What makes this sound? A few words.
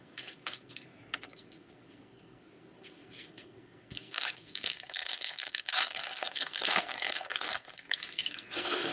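card pack wrapper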